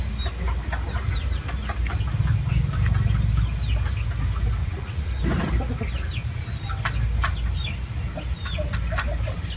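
Birds calling in many short chirps, scattered irregularly, over a faint low rumble.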